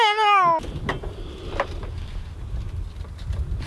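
A man's loud, warbling, wavering vocal noise for under a second, cut off suddenly. Then wind rumbles on the microphone, with faint voices in the background.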